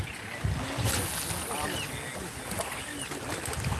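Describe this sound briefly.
Shoreline ambience of water and light wind noise, with faint distant voices or calls and a few sharp handling clicks.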